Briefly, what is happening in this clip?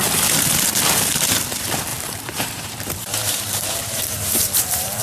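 Loud rustling and crinkling as fruit-picking gear is handled: a cloth sack shaken over a woven basket and leafy citrus branches brushed.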